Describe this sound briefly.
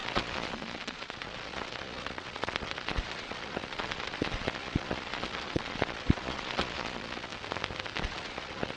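Steady hiss with many irregular crackles and pops, the surface noise of old archival film sound.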